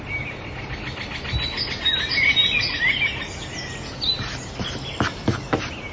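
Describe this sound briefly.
Songbirds chirping and whistling, a stock bird-chirp soundtrack.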